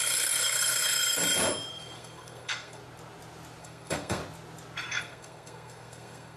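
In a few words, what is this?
kitchen timer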